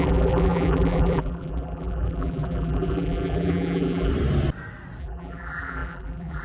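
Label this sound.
crow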